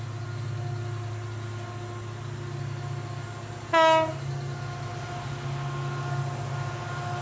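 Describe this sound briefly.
Double-headed CC 205 diesel-electric locomotives hauling a loaded coal train, their engines running with a steady low drone that slowly grows louder as the train approaches.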